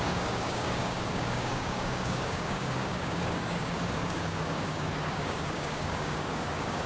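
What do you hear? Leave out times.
Steady rain with thunder.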